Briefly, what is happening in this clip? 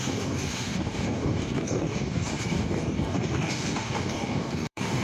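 Passenger train running along the track, heard from an open carriage door: a steady rumble with the wheels clattering over the rails.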